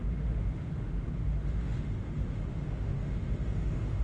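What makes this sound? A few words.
engine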